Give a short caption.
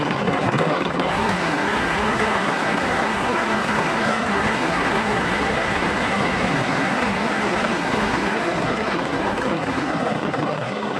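Steady helicopter engine and rotor noise heard from aboard, with a thin steady whine.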